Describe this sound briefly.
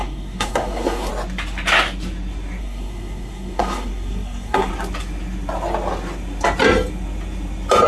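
A spoon stirring soup in a large aluminium stockpot, clinking and knocking against the pot's side and rim at irregular intervals, over a low steady hum.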